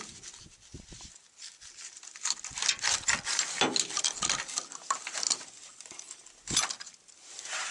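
Spent plastic shotgun shell hulls clattering and rustling as a gloved hand digs among them, with a run of sharp clicks in the middle and a single knock toward the end.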